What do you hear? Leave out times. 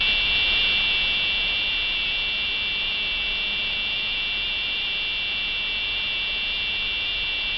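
Audio output of a software-defined radio demodulating AM at about 65 kHz: steady hiss that turns duller in steps as the receive bandwidth is narrowed.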